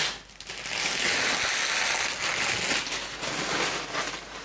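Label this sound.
packaging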